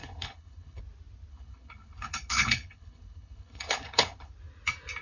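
Small metal clicks and clinks as a rifle handguard and its screws are handled during assembly: a few light clicks at the start, a short cluster about two and a half seconds in, and two more near the end.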